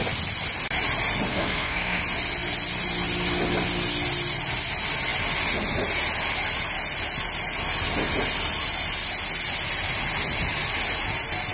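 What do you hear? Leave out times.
High-pressure water jet from a pressure-washer lance spraying against the rear doors of a box semi-trailer: a steady, loud hiss.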